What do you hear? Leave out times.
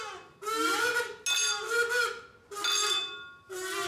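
High-pitched, squeaky puppet voices with no real words.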